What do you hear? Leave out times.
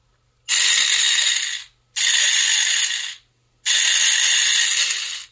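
Small DC gear motor salvaged from a Ryobi P737 cordless inflator, run with its pump removed as its leads are touched to a battery pack.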